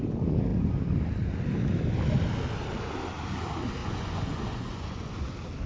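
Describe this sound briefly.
Small sea waves washing and fizzing over a rocky shoreline.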